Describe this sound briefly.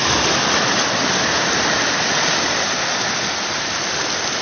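Sea waves washing over and around shoreline rocks: a continuous rush of splashing, foaming water that swells and eases.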